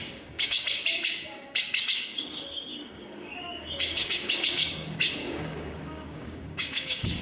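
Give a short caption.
Cucak jenggot (grey-cheeked bulbul) giving fast, harsh rattling bursts of clicking notes, about five to eight notes per burst with short pauses between.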